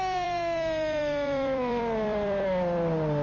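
Boxing ring announcer calling the winner in the blue corner, stretching the final syllables into long held shouts. A brief break comes just after the start, then one long call slides slowly down in pitch for nearly four seconds.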